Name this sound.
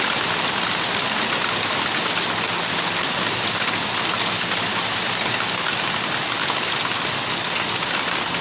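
rain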